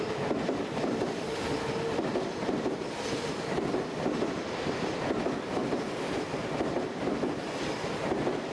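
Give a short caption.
Seibu 6000 series electric train pulling away from the platform.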